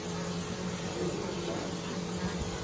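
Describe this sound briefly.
Mortar spraying machine and hand-held spray gun at work, blowing wet plaster onto a brick wall: a continuous hiss of air and spray over a steady machine hum.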